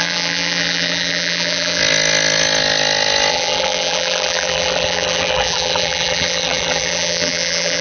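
Small youth ATV engine running steadily at a nearly constant pitch as the quad moves slowly across grass.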